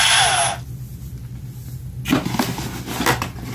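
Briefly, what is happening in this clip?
Hands unpacking and handling a cordless drill kit: cardboard and bag material rustling, with many sharp clicks and knocks of plastic parts and a few short louder bursts.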